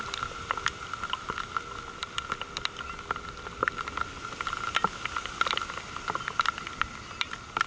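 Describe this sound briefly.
Wind buffeting a camera mounted on a parasail's straps in flight, with dense irregular crackling and clicking from the mount and lines and a steady thin whine underneath.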